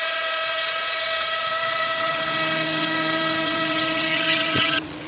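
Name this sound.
router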